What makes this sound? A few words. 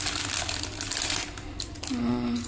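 chocolate wrapper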